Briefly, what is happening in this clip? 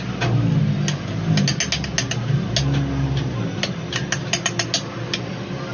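A utensil tapping and scraping against a ceramic bowl and a glass baking dish as a soft cream cheese mixture is scooped out and spread, in quick runs of light clicks with short pauses between.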